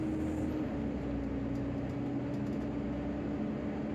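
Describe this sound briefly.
Volvo B7TL bus's engine cooling fan with a hoover-like whine.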